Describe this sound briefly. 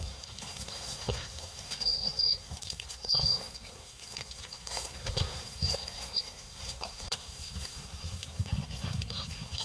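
Sow and newborn piglets grunting in short, irregular grunts as the piglets nurse.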